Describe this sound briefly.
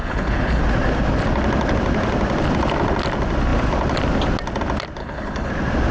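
Jeep Wrangler driving along a dirt off-road trail: engine running with tyre and trail noise, and sharp knocks and rattles from the vehicle jolting over rough ground.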